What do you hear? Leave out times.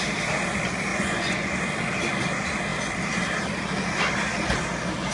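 Handheld butane kitchen torch burning steadily as it sears miso-glazed salmon nigiri, a constant rushing hiss, with a few light clicks.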